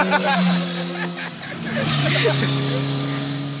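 A motor vehicle going by on the road, its steady engine hum dropping to a lower pitch about halfway through.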